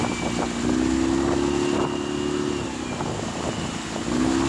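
Yamaha 9.9 hp four-stroke outboard running at speed, over the rush of wake water and wind. Its pitch drops a little about two and a half seconds in and picks up again near the end.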